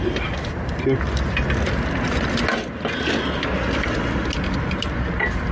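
Scattered metallic clicks and knocks as a clutch pressure plate is handled against the flywheel and lined up on its locating pegs; one sharp click about two and a half seconds in is the loudest.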